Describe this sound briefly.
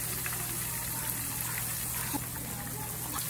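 Shrimp, sliced garlic and chilli simmering in olive oil in a frying pan: a steady sizzling hiss with small crackles and pops, over a steady low hum.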